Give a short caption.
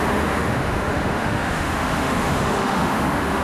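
Jet engine roar of two military fighter jets flying over in formation: a steady rumble that swells and eases only slightly.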